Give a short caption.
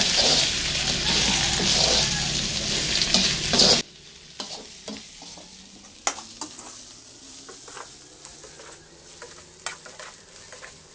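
Shrimp and pork stir-frying in a steel wok.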